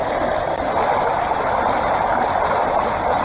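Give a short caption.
Creek water rushing and splashing over a submerged log, a steady rushing sound, recorded through an AKASO EK7000 Pro action camera in a case drilled to let sound reach its microphone.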